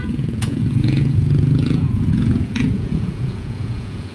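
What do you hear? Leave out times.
Motor scooter engine running while being ridden slowly through traffic, with a steady low rumble of wind on the microphone.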